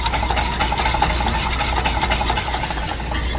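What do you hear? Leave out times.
Wire whisk beating a cocoa and cream mixture in a stainless steel saucepan.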